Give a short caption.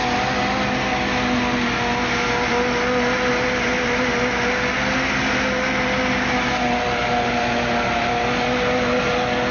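Forage harvester running steadily while cutting and chopping standing maize for silage: a loud, constant machine drone with a steady hum that wavers only slightly in pitch.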